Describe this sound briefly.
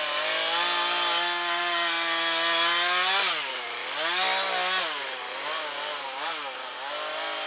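Gas chainsaw running close by, its pitch repeatedly rising and dropping as it revs up and bogs down under load while cutting gum wood.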